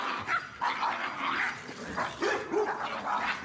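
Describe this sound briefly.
Dogs barking during rough play.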